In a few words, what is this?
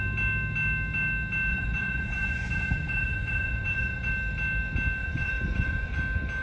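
crossing bell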